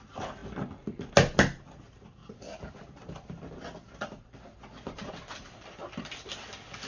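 Cardboard shipping box being opened by hand: packing tape slit and pulled, flaps folded back and cardboard rustling and scraping, with one loud scrape about one and a half seconds in.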